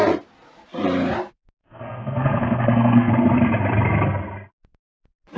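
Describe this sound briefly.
Bear roaring and growling in a series of calls.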